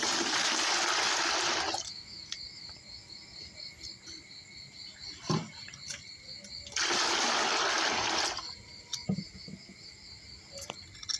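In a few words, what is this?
water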